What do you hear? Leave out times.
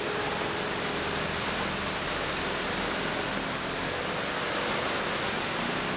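Vehicles (pickup trucks, motorbikes, motorised tricycles) driving through floodwater on a road: engines running and tyres pushing through and spraying water, over a loud, steady rushing noise.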